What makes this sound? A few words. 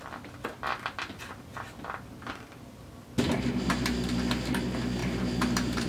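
sewing machine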